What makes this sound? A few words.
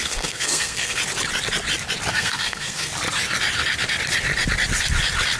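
dog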